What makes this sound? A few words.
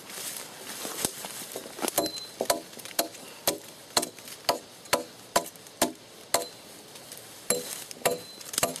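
chopping wood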